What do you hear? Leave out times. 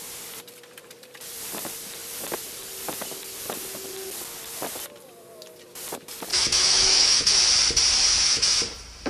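Gravity-feed paint spray gun hissing as primer is sprayed in passes.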